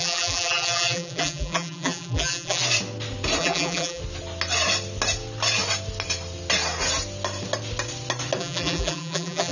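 Metal spatula scraping and knocking repeatedly against a stainless steel wok while scrambling eggs, with the eggs sizzling in hot olive oil underneath.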